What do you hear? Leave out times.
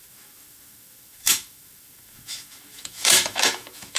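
Scoped bolt-action rifle being worked by hand.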